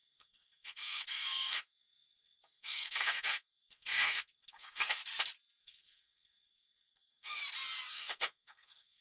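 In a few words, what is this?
drill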